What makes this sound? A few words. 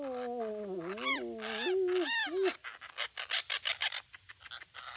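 parakeet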